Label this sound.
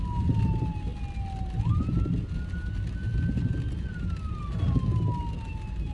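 police siren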